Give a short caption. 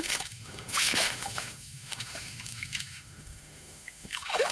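Shallow creek water disturbed by wading: a few scattered splashes and sloshes.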